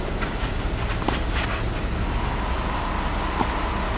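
Tennis rally: sharp pops of a racket hitting the ball, three clear ones a second or two apart with fainter knocks between, over a steady low background rumble.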